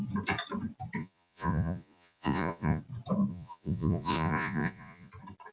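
Computer keyboard being typed on, faint, in short runs of rapid keystrokes with brief pauses between words, softer near the end.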